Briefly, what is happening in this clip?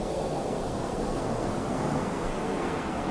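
Ocean surf breaking and washing up a sandy beach in a steady, swelling rush.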